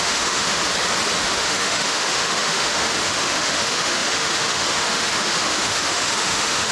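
Waterfall pouring into a creek pool: a steady, even rush of falling water.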